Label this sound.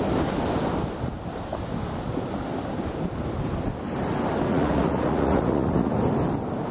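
ocean waves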